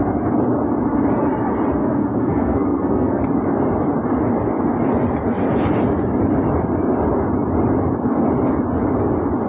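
Passenger train running across a steel truss bridge, heard from on board: a steady, loud rumble of wheels on rails. A sharp click comes about five and a half seconds in and another near the end.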